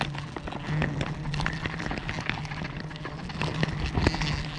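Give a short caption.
Swarm of giant honey bees (Apis dorsata) buzzing close around, a steady low hum, with frequent sharp clicks and taps scattered through it.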